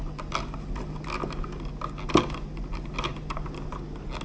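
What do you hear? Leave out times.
Irregular small clicks, taps and rustles of hands handling plastic wire nuts, stiff insulated wires and wall switches, over a steady low hum.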